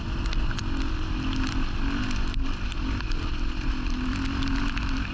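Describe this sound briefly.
Rally motorcycle engine running under load, its pitch rising and falling with the throttle, with scattered sharp ticks over the top.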